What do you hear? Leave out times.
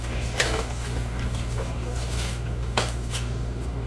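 Scattered rustles and light clicks of baseball card boxes and packs being handled on a table, over a steady low hum.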